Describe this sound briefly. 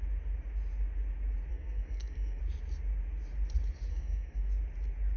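A steady low hum, with faint light taps and rustles of paper as a small paper label is placed and pressed down onto a folded mini paper envelope.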